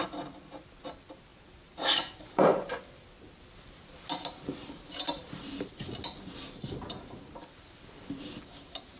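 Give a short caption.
Steel shaft being worked and turned in tight bushings of a flat-belt countershaft: on-and-off metal scraping and clinks.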